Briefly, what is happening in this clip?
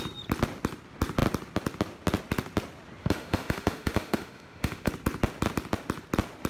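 Eclipse 260-shot fireworks cake firing in a rapid, continuous run of shots and bursts.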